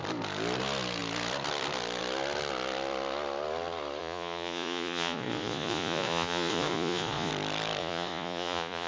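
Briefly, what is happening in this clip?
Hill-climb dirt bike engine revving hard up a steep dirt slope. The pitch swings up and down again and again as the throttle is worked and the rear wheel spins, with loud spraying noise over the engine.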